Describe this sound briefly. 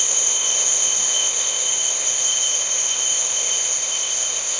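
Steady, high-pitched drone of a chorus of insects such as cicadas or crickets, with a few faint short chirps scattered through.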